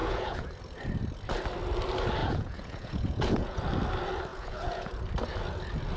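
Wind buffeting an action camera's microphone and tyres rolling over asphalt as a bicycle rides fast through a pumptrack's rollers and berms, with sharp knocks from the bike about one and a half and three and a half seconds in.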